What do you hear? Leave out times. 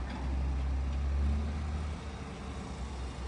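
A vehicle engine running.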